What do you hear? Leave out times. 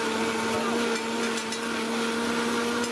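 Electric countertop blender running at a steady pitch, pureeing watermelon chunks into juice.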